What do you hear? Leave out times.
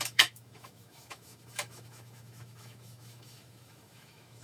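Charcoal pencil scratching on drawing paper in short strokes.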